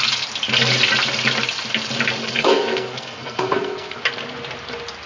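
Diced carrots and potatoes dropping into hot oil in a clay pot and sizzling, the frying hiss strongest at first and fading toward the end. A metal spoon knocks and scrapes the pieces off the plate.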